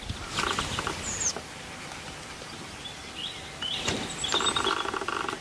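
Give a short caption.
Common starlings calling.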